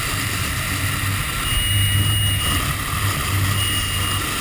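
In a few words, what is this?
wind noise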